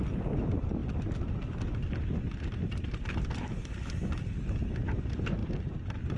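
Wind buffeting the camera microphone over the rumble of mountain bike tyres rolling down a dirt trail, with many irregular clicks and rattles from the bike as it goes over roots and bumps.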